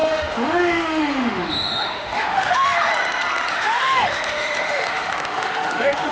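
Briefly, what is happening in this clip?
Basketball game on a hardwood gym court: sneakers squeaking and the ball bouncing, with shouts from the spectators.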